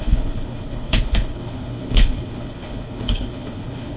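A few short, sharp clicks from buttons being pressed on a ReinerSCT cyberJack RFID komfort card reader's raised keypad: two close together about a second in, a louder one just after two seconds, then fainter ones.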